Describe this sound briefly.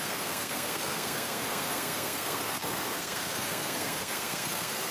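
Swiwin 240 N model jet turbine running steadily at part throttle, held at about 100 newtons of thrust: a loud rushing jet noise with a high, steady whine.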